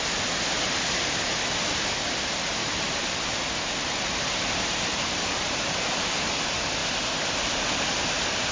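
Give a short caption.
Rain-swollen stream rushing as whitewater through a rocky gorge, a steady loud rush of water.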